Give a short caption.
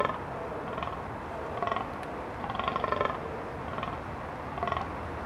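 A mature fallow deer buck groaning in the rut.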